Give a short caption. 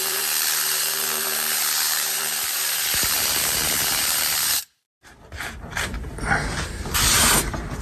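Pneumatic needle scaler running steadily, its needles hammering rust scale off a steel plate.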